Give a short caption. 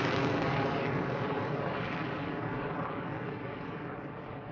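F-16 fighter jet's engine, probably in afterburner, rushing as the jet climbs away. It fades steadily, and the high end dies away first, leaving a dull rumble.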